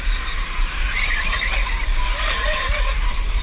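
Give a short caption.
Several 1/10-scale 4WD electric RC buggies racing on a dirt track, their motors whining and sliding up and down in pitch as they speed up and slow for the corners, over a steady low rumble.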